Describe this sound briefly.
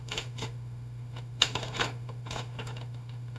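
Makeup tools being handled while a fluffy blending brush is picked out: a handful of light, scattered clicks and taps over a faint steady low hum.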